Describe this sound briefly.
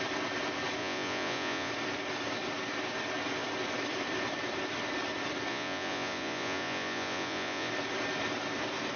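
A 1960s Chevrolet pickup's engine idling steadily, with a steady high whine over it.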